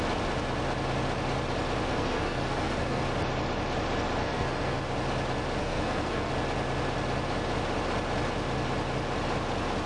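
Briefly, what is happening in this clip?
Large multi-cylinder diesel generator set of 608 kVA running steadily, a loud dense machine din with a pulsing low rumble.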